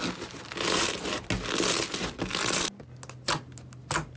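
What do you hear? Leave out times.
Hands kneading slime. First, blue slime full of foam beads gives a dense crunchy crackle.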